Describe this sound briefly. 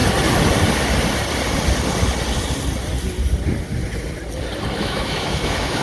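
Small sea waves breaking and washing up a sandy beach.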